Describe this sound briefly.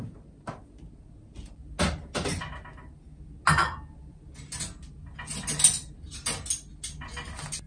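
Household clatter from a kitchen drawer: metal cutlery and utensils clinking and rattling as they are handled, mixed with knocks of the drawer. It comes as a string of separate clinks and knocks, a few ringing briefly.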